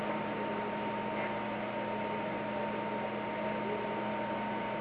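Room tone: a steady electrical hum over an even hiss, with no other event.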